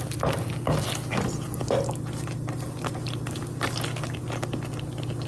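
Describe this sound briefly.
Wooden spoon stirring penne through a thick cream sauce in a nonstick pan.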